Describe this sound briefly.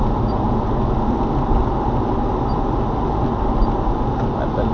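Road and engine noise inside a moving car's cabin: a steady low rumble.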